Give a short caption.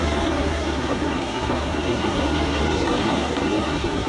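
Six-day-old Silkie chicks peeping: short, high, falling chirps in quick runs, over a steady low hum.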